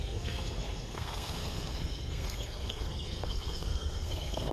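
Steady outdoor background noise, with rustling and handling sounds as the camera is carried through tall grass toward the end, and one sharp click shortly before the end.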